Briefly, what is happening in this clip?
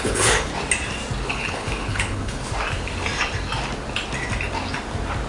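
Close-up eating of creamy pasta: wet mouth sounds of slurping and chewing, with a metal fork clicking and scraping on a ceramic plate.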